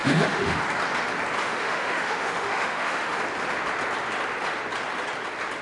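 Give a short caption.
An audience applauding, a crowd of many people clapping.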